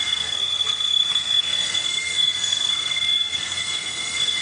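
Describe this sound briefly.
Steel wheels of long Norfolk Southern freight trains, loaded coal hoppers and intermodal flatcars, squealing against the rails as they round the tight curve: several high, steady squealing tones held over the continuous rumble of the rolling cars.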